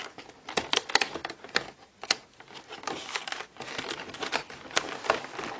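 Fingers pushing in and prising open a perforated cardboard door on a makeup advent calendar and handling the boxed item behind it: a run of irregular sharp clicks and taps with rustling between them.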